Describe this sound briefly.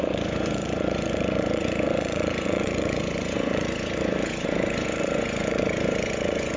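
A motor engine running steadily at constant speed, an even drone that holds without change.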